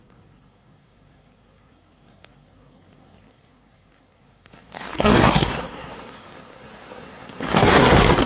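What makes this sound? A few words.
radio static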